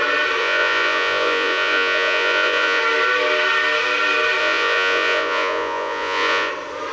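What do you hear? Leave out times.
Steam locomotive whistles blowing long, held chime blasts.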